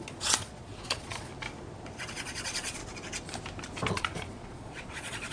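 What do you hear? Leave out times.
Paper pieces and a plastic liquid-glue bottle handled on a cutting mat: scattered light taps, clicks and paper rustling.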